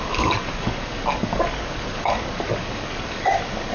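A person gulping beer from a glass: a string of short swallowing sounds, about seven in four seconds, the loudest near the end.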